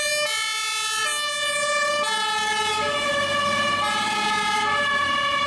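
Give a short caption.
German fire-engine two-tone siren (Martinhorn) sounding its alternating high-low tones as the truck drives off on a call.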